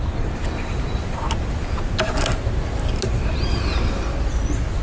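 Outdoor ambience with a small bird chirping once near the end, a few faint clicks about two seconds in, and one sharp click a little after three seconds.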